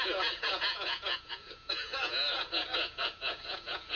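Men laughing and snickering in a film soundtrack, a quick run of ha-ha pulses, played back through a TV speaker.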